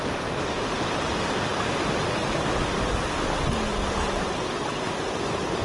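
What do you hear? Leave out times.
Sea waves washing and churning over rocks at the waterline in a steady rush of water, with splashing from a person swimming close by.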